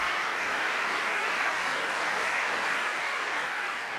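Concert-hall audience applauding, a steady dense clapping that begins to fade near the end.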